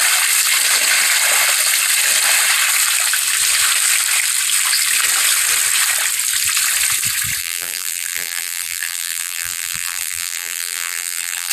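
Milky cassava wash water pouring steadily over the edge of a metal trough and splashing onto the ground, a continuous rushing splatter that eases off slightly toward the end.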